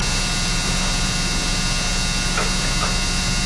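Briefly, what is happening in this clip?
Steady low electrical mains hum.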